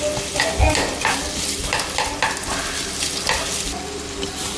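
Sliced onion and garlic sizzling in hot oil in a frying pan, while a wooden spatula stirs them, tapping and scraping against the pan several times in the first few seconds.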